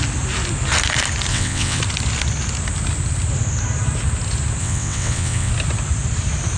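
Outdoor ambience: a steady low rumble under a steady, slightly wavering high hum, with a short cluster of clicks about a second in.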